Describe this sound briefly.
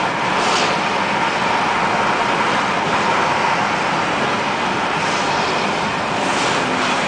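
Steady road noise inside a moving car on a busy highway: engine, tyres and wind blending into an even rush, with now and then a brief hiss from passing traffic.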